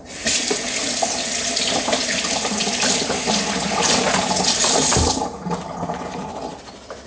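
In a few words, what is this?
water tap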